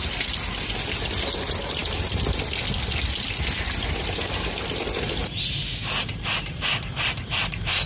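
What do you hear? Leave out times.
Oriental magpie-robins bathing in a water dish.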